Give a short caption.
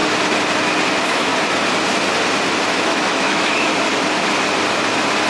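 Steady, even rushing noise of fans and air handling, like a display cabinet or air conditioner running.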